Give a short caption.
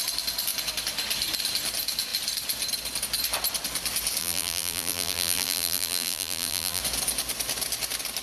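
Pneumatic jackhammer chipping apart an old brick wall: rapid, steady hammering.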